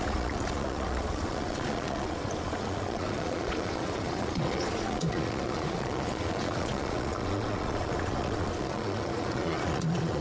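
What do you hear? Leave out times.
Battered potato slices deep-frying in hot oil: a steady sizzling and bubbling. A few light clicks of a wire skimmer against the pan break through it as the pakoras are lifted out.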